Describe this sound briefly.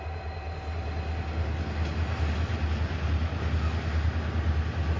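Diesel-electric freight locomotives running as a multi-unit consist, a steady engine drone with a strong low rumble.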